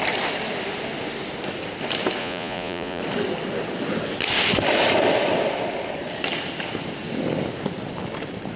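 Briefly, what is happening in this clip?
Ice-hockey skates scraping on the rink ice.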